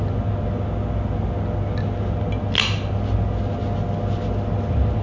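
A rotary leather hole punch squeezed through thick leather, giving one short sharp click about halfway through, over a steady low background hum.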